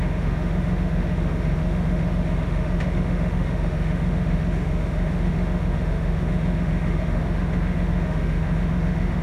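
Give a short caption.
Kubota tractor's diesel engine idling steadily, heard from inside its closed cab.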